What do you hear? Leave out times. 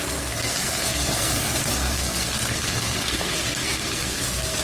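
Diced carrots frying in a little oil in a wok over a lowered gas flame: a steady, soft sizzle, as chopped French beans are dropped in on top.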